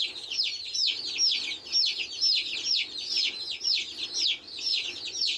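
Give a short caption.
Several young free-range chicks peeping without a break: a rapid, overlapping stream of high, falling peeps.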